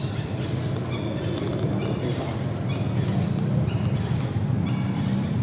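Forest ambience: a bird's short high call repeating about once a second over a low steady rumble.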